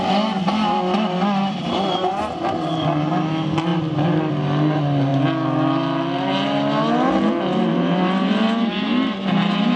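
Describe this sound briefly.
Rallycross race car engines revving hard and rising and falling in pitch through gear changes and corners.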